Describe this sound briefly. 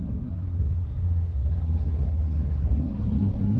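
A motor vehicle passing by.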